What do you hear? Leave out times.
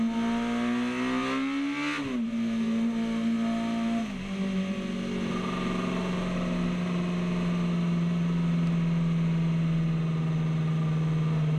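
Classic motorcycle's engine heard from the rider's seat. It runs steadily.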